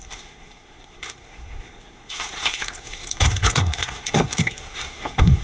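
A small freshly landed fish flapping and slapping on a wooden boat deck, a run of wet knocks and thuds with water splashing and dripping. Near the end a low rumble starts.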